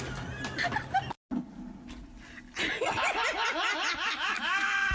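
A person laughing hard in quick repeated bursts, starting about three seconds in. Before that there are only a few faint clicks and rustles.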